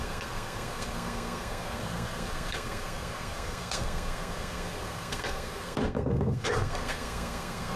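Hand work at a bench vise: scattered clicks of a one-handed bar clamp being squeezed on a steel shaft, with a sharp metal knock about two-thirds of the way through and a dull thump near the end.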